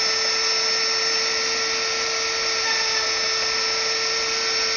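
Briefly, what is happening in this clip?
The small high-speed spindle of a homemade CNC mill whines steadily as it drills through-holes in a copper-clad circuit board. Its pitch holds constant.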